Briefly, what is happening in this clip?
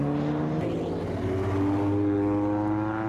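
Car engines accelerating past.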